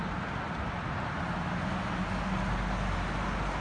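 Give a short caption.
Steady noise of city street traffic.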